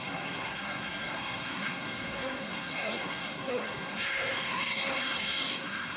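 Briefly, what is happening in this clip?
Woodmaster CNC woodworking machine running, its motors giving a steady hum.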